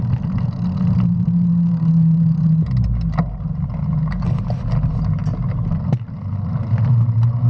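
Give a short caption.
Mountain bike rolling on pavement, heard from a camera on the handlebars: a steady low tyre drone that shifts in pitch now and then, with wind noise and short knocks and rattles from bumps.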